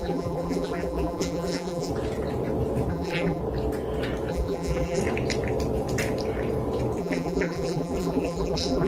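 Cats chewing and licking wet canned food from bowls: faint, irregular wet clicks and smacks, with one sharper click about eight and a half seconds in.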